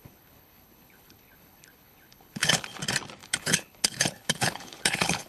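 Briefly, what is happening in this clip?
Rapid clinking and clattering of hard objects knocking together, with a faint ringing after some strikes.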